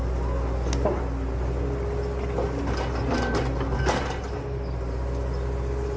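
A steady engine-like drone with a low hum. Between about two and a half and three and a half seconds in, sand scrapes and pours from a plastic toy excavator bucket into a plastic toy dump truck's bed, with light plastic clatter.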